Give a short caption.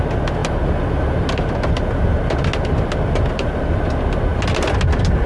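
Large raindrops hitting the car's windshield and body in scattered, irregular taps, heard from inside the cabin over a gusty low rumble of storm wind around the vehicle.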